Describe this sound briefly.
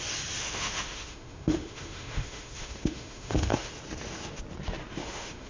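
Baking soda crushed by hand: a long stretch of steady soft hissing crunch.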